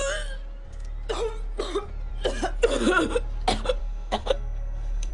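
A woman coughing and choking in about five harsh fits, the first with a strained, pitched edge. A few faint light clicks follow near the end.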